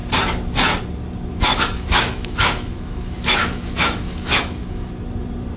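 Sharp, short exhales in three sets of three, about half a second apart, with a short pause between sets: forceful breathing paced with Tensegrity movements.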